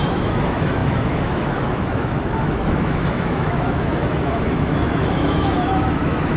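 Steady outdoor traffic noise with faint distant voices.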